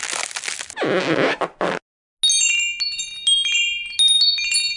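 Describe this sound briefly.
Wind chimes tinkling.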